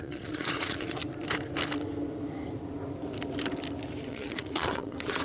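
Plastic lure packs and a plastic tackle box being handled and set into a plastic under-seat storage tray: scattered light clicks and rustles, with a louder knock about four and a half seconds in.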